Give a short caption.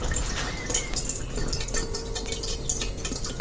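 Water trickling and dripping through a wire-mesh sieve of wet blended newspaper pulp into a pot below as the sieve is tilted and the pulp rolled over, draining off the excess water.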